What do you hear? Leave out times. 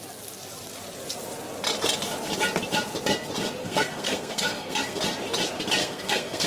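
Metal spatula and ladle clattering and scraping rapidly against a wok as shredded cabbage and chicken are stir-fried over high heat, with hot oil sizzling.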